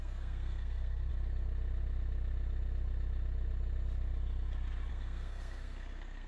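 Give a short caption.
Toyota RAV4's 2.2 D4D four-cylinder turbodiesel idling steadily at −8 °C shortly after a cold start.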